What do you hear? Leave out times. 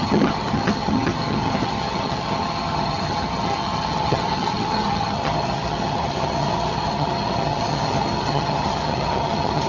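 A steady, high-pitched mechanical whine holding several fixed pitches.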